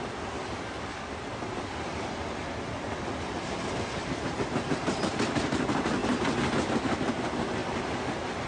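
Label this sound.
train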